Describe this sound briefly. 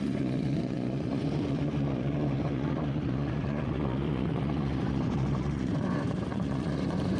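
Lamborghini Diablo SE30 Jota's 5.7-litre V12 running loud and steady at low revs through its open exhaust as the car rolls slowly along.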